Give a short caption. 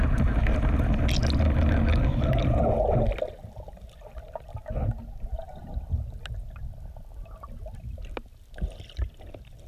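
Loud underwater rushing of water around the camera housing as the spearfisher swims upward.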